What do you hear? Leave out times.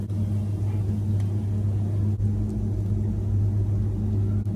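A steady low motor hum throughout, under faint sizzling from onions and peppers frying in a pan, with a few light clicks.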